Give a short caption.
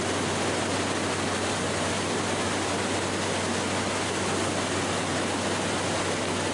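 Steady roar of a waterfall's rushing water, unbroken throughout, with a steady low hum beneath it.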